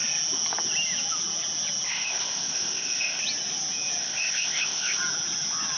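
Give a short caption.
Forest ambience.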